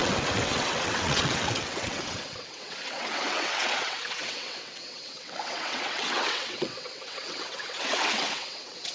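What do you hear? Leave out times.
Sailing yacht rushing through a lumpy, swelly sea, water sluicing and splashing along the hull, with wind buffeting the microphone.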